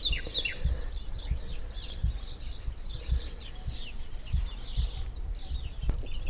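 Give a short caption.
Small birds chirping and twittering in a busy run of short, quick calls, over a low rumble with soft thumps underneath.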